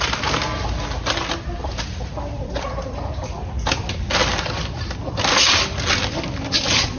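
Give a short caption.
Chickens clucking, with a few sharp clicks mixed in.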